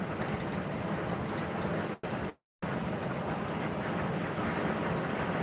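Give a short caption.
Steady cabin noise of a coach driving at highway speed in heavy rain: a low engine drone under the hiss of tyres on the wet road and rain on the windscreen.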